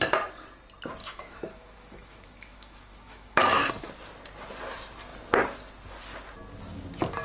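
Kitchen utensils knocking and clinking against a mixing bowl while water is spooned in and dough is mixed by hand. There are a few sharp knocks early, then a louder clatter about three seconds in, with more knocks after it.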